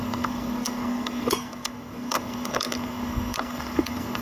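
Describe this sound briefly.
Scattered sharp clicks and ticks at irregular intervals.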